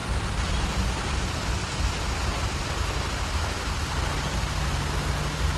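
Steady hiss of a pond fountain's tall water jet splashing down, mixed with rain, over a low rumble of wind on the microphone.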